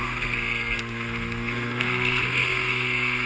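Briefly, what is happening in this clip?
A vehicle's engine running while driving.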